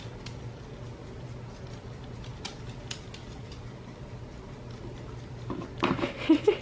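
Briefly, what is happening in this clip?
Small dog moving about a hardwood floor, its claws giving scattered faint ticks and taps.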